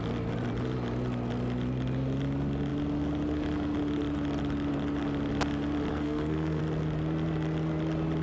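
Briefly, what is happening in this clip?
ATV engine running steadily under the rider while cruising along a dirt trail, with a rough low rumble underneath.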